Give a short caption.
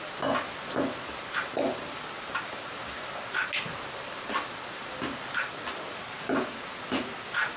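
Metal fork clinking and scraping against a china bowl while eating salad.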